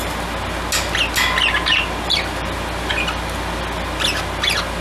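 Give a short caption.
Pet budgerigars chirping and chattering in quick clusters of short calls.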